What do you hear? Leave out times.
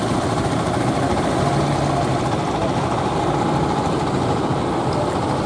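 Inboard engines of wooden fishing boats running steadily, a continuous low drone with a faint hum.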